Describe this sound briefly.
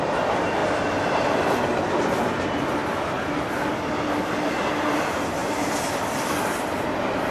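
Double-stack intermodal container train's well cars rolling past, a steady rumble of steel wheels on the rails.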